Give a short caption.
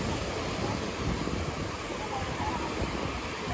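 Surf washing onto a sandy beach, a steady rushing hiss, with wind buffeting the microphone.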